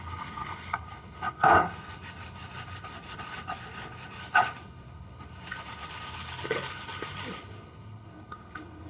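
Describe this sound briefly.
Sponge scrubbing an aluminium pan lid with homemade polishing paste, in several spells of rubbing, with a few sharp knocks between them.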